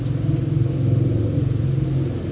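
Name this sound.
espresso machine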